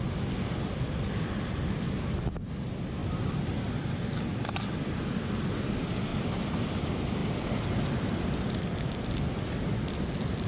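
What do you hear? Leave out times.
Surf breaking on a rocky shore and wind buffeting the microphone as a steady, heavy rush.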